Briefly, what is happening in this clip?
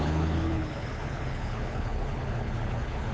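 Diesel truck engine heard from inside the cab, pulling away and rising in pitch through a gear with a high whistle.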